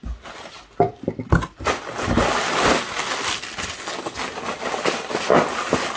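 Packing material crinkling and rustling as hands dig through a cardboard shipping box, starting after a few light knocks and taps; one sharper crackle comes about three-quarters of the way through.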